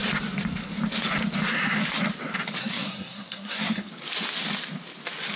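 Footsteps crunching and rustling through dry fallen leaves, an uneven run of crackles that thins out near the end.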